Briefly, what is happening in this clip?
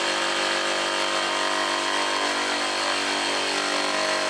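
DEWALT DCS382 cordless reciprocating saw running steadily as its blade cuts into a 2x4 piece of lumber, a continuous motor whine with the sawing of the blade in the wood.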